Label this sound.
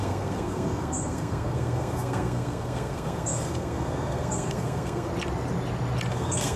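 bird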